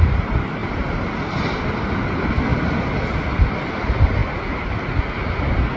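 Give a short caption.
Wind buffeting the microphone in irregular gusts, with a steady rush of sea surf beneath.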